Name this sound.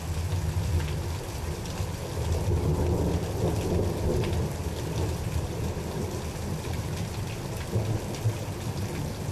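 thunder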